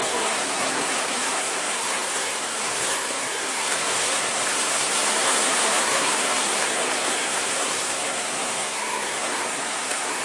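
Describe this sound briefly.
Atlantic surf churning and washing over shoreline rocks, a steady rush of water that swells and eases a little.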